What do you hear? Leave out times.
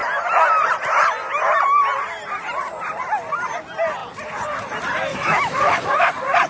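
Many harnessed sled dogs yelping and barking all at once in a dense, continuous clamour, the excited din of a team eager to run at a race start.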